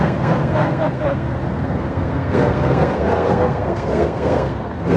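Several heavy truck diesel engines running and revving together, loud and steady, as show trucks warm up side by side.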